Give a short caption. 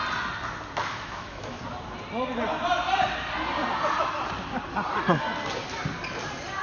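Players and onlookers shouting during a futsal game, with thuds of the ball being kicked and bouncing on the court floor.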